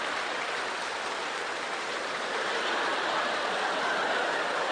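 Studio audience applauding, a steady clatter of many hands clapping.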